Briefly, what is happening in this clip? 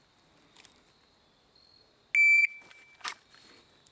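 A shot timer's short start beep.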